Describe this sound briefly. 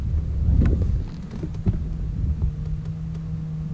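Snowmobile engine running.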